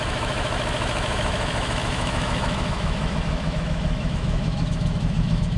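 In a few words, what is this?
car engine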